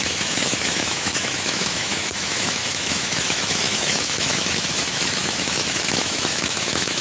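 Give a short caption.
Steady rain falling, an even hiss with many single drops ticking through it.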